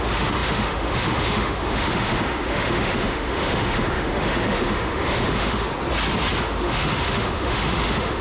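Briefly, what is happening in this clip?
Level-crossing alarm ringing as a container freight train hauled by an EF210 electric locomotive approaches.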